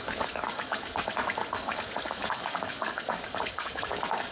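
Teler pitha, a rice-flour batter cake, deep-frying submerged in hot oil in a karai: faint, irregular crackling and popping of the bubbling oil around it, several pops a second.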